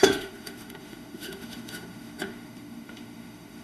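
Metal spoon clinking and scraping against a stainless steel bowl of chopped mixed seafood. A cluster of sharp clinks comes right at the start, then softer ticks and one more clink about two and a half seconds in.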